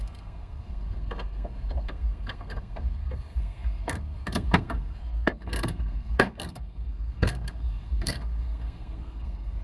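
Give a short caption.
Irregular metal clicks and clinks of a socket wrench working rusted screws and washers loose, over a steady low rumble of wind on the microphone.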